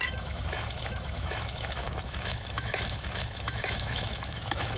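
Chicken with spice masala frying in a pan, sizzling steadily while being stirred, a ladle clicking against the pan about five times, over a low steady rumble.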